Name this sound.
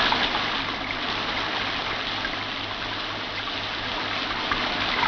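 shower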